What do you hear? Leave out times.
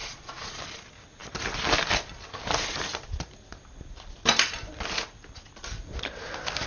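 Plastic gift wrapping and a packet crinkling and rustling as they are handled and pulled apart, in short irregular rustles.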